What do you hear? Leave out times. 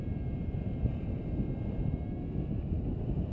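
Wind buffeting the microphone of a harness-mounted camera in paraglider flight: a steady, heavy, low rumble of rushing air.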